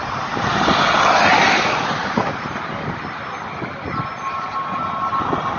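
Steady roar of vehicle traffic from an approaching motorcade, swelling about half a second in and again near the end. A steady two-note tone sounds for about a second and a half midway.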